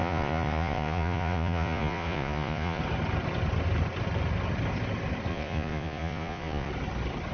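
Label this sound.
truck engine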